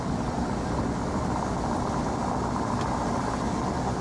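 Steady engine and road noise of a car driving slowly, heard from inside the cabin.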